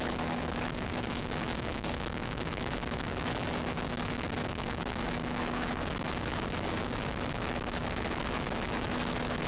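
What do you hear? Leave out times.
Flyer GT light aircraft's piston engine and propeller running loudly and steadily, with a constant engine hum under heavy wind and airflow noise.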